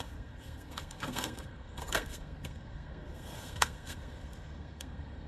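Handling noises from hands moving things on a wooden table: soft rustles and a few scattered sharp clicks, the sharpest about three and a half seconds in, over a steady low hum.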